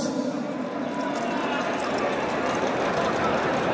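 Crowd of spectators in a bullring's stands: a steady murmur of many overlapping voices, with no single voice standing out.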